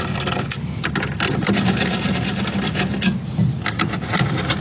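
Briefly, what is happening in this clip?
Scattered small clicks, taps and light rattles of hand work at an old pickup's dashboard: screws being taken out and parts handled around the instrument cluster.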